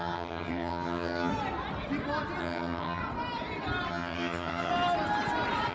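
Crowd chatter: many overlapping voices of spectators talking and calling out at once, with no single clear speaker.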